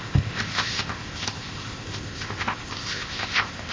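Paper rustling and being handled at a lectern microphone: a scatter of short crackles and rustles, busiest and loudest near the end, over a faint steady hum.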